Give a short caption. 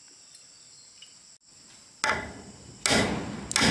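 Crickets chirring steadily.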